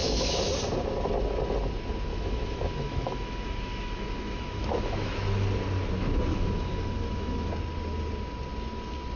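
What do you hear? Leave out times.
Vintage 1911 Hurst Nelson tram heard from on board.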